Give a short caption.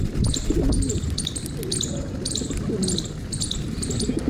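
A flock of rock pigeons feeding, cooing again and again, with wing flutters.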